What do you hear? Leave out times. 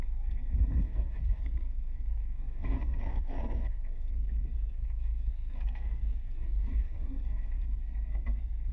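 Steady low rumble of wind on the microphone and a fishing boat running on open ocean.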